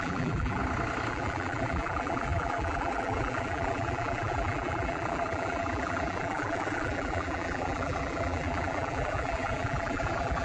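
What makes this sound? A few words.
tractor engine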